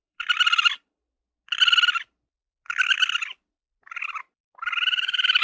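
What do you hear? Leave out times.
Raccoon calling.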